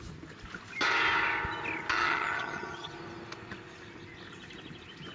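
Two metallic clangs about a second apart, each ringing and dying away over a second or so, as of a tubular steel farm gate being knocked.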